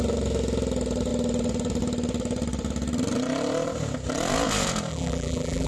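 Suzuki GS500's parallel-twin engine running at a steady idle through a bare exhaust pipe with no silencer fitted. About three seconds in it is revved once, rising and dropping back to idle.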